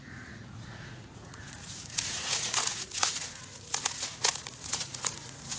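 Hands sifting and then squeezing dry, gritty charcoal powder: a soft sifting hiss at first, then dense, irregular crunching and crackling from about two seconds in as handfuls are crumbled.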